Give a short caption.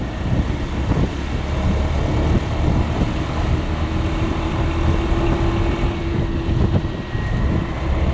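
Piaggio Beverly 300 scooter's single-cylinder four-stroke engine running under way, its pitch drifting up and down gently with road speed, over a steady rush of wind on the microphone.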